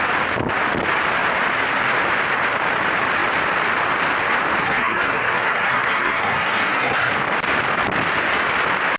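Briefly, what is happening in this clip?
Steady rush of wind and water over an A-class catamaran's hull and the deck-mounted action camera while sailing at about 11–12 knots.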